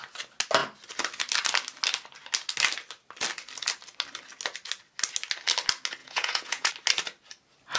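A small cardboard mystery pin box being torn open by hand along its tear strip, with its packaging crinkled and rustled: a dense, irregular run of crackles.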